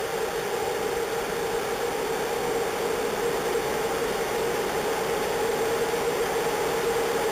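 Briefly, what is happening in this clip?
CFR Class 45 (060-EA) electric locomotive rolling slowly in, with a steady droning hum over a wide hiss that grows a little louder as it nears.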